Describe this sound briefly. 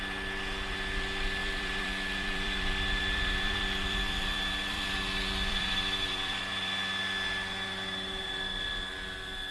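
Giant-scale radio-controlled Bell AH-1Z Viper (Cobra) model helicopter flying low: its steady rotor sound carries a high whine.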